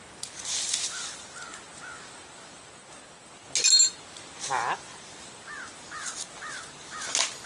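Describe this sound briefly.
Digging tool striking hard, frozen dump ground.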